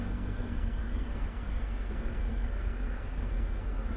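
Motorcycle running at a steady, low riding speed, its engine a steady hum under a constant low rumble of wind noise on the rider's microphone.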